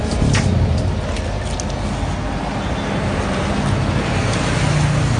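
Road traffic noise: passing motor vehicles with a low engine hum, which fades early on and grows louder again about four and a half seconds in.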